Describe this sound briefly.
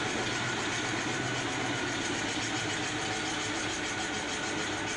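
Small rotary veneer-peeling lathe running steadily, turning a poplar log against its knife and peeling it into a continuous sheet of thin veneer. Steady machine noise with a high whine over it.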